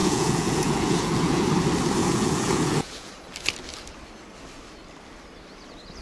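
Steady rush of water spilling over a small concrete weir. About three seconds in it cuts off suddenly, leaving a much quieter flow of river water with one short click.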